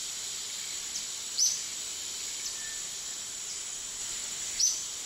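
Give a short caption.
Forest ambience: a steady, high-pitched insect drone.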